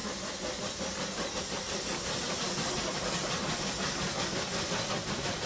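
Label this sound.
steam locomotive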